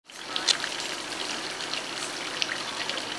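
After a moment of silence, a steady rushing outdoor background noise comes in under half a second in, with scattered faint high ticks and chirps over it.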